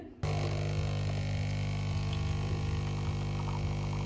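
Single-serve coffee machine brewing, its pump running with a steady hum as coffee runs from its twin spouts into a mug. The hum starts abruptly about half a second in.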